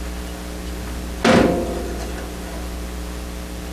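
A single sharp metallic knock on the band saw's metal table, about a second in, with a short ringing tail, over a steady low electrical hum.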